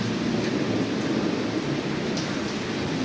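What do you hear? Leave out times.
Thunder rumbling after a lightning flash.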